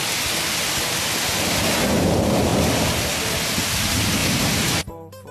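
Torrential rain pouring steadily, with a low rumble of thunder swelling and fading about one and a half seconds in. The rain sound cuts off abruptly about a second before the end.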